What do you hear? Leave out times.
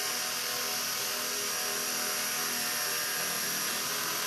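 12-volt cordless drill running a 13 mm spade bit into a wooden plank.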